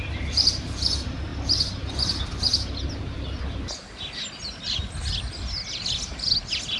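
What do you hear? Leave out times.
Small birds chirping in quick, repeated high notes over a low steady rumble. The background sound changes abruptly several times.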